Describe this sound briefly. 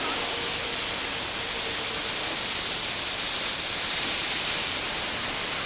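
Narrow-gauge 0-6-2 tank steam locomotive hissing loudly and steadily with escaping steam.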